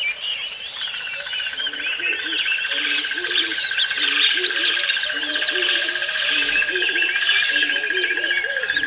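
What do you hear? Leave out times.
A chorus of wild animal calls.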